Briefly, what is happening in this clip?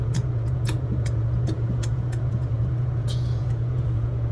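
A plastic glue bottle squeezed upside down over a bathroom sink, emptying its glue into the drain.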